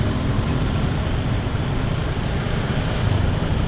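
Steady low rumble of a motorcycle moving along a road, mixed with wind noise on the microphone.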